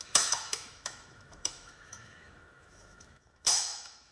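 Metal clicks and clinks from parts being handled in the steel E clutch drum of a ZF 6HP26 automatic transmission. Several sharp clicks come over the first two seconds, then a louder clink with a short ring about three and a half seconds in.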